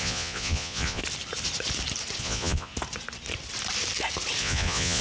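Disposable gloves handled close to a microphone, stretched, rubbed and crinkled, with irregular small snaps and taps. The loudest is a sharp knock about two and a half seconds in.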